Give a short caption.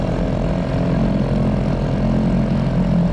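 Bumper boat's small engine running steadily, a close continuous hum that holds an even pitch.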